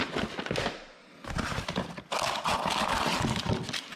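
Cardboard boxes and plastic packaging being handled while a door handle set is unpacked: irregular rustling, scraping and light knocks. The sounds pause briefly about half a second in, then come back busier, with denser crinkling and scraping.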